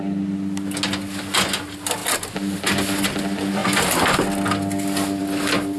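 Rummaging through a pile of scrap: repeated knocks, clatter and rustling as metal pieces, wires and bags are moved, heaviest about half a second in and again around three and a half seconds in, over a steady low tone.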